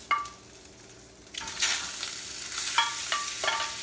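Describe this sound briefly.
Raw shell-on shrimp frying in melted butter in stainless steel pans.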